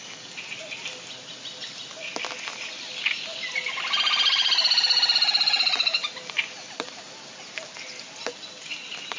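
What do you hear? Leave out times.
Rain drops falling close by, tapping singly and irregularly.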